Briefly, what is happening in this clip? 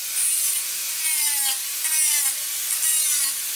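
Angle grinder cutting through the steel hog rings that fasten the upholstery to a car seat's metal frame, with a whine that falls in pitch again and again as the disc bites.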